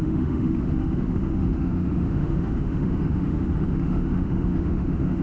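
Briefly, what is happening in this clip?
Adventure motorcycle engine running at a steady speed on a loose dirt road, under a constant low rumble of wind and road noise.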